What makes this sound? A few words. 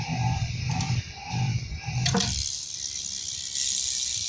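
rattlesnake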